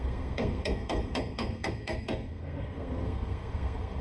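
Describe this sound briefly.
Hammer tapping a seal driver to drive a new pinion seal into the differential housing.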